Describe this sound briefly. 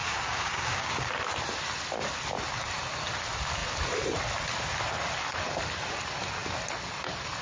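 Shrimp in a thick padang sauce sizzling and bubbling in a pan over a portable gas stove.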